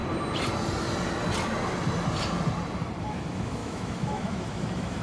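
Street traffic noise as an MBTA electric trolley bus passes, with a steady low rumble. A few short sharp ticks come about a second apart in the first half, and faint short beeps about a second apart follow near the end.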